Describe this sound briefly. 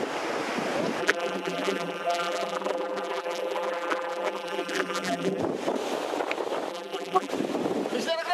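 Surf washing and breaking around a small fishing boat as it heads out through the waves, with wind buffeting the microphone.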